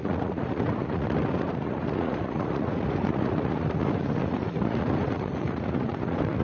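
Wind buffeting the microphone while riding along a highway at speed: a loud, steady rush of noise.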